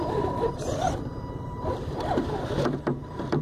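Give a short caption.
Axial SCX10 RC crawler's electric motor and gear drivetrain whining, the pitch rising and falling with the throttle as it climbs through dirt and grass.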